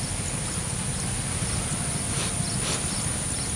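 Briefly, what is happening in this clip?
Diesel locomotive approaching from a distance, a low steady rumble, with a thin high whine above it.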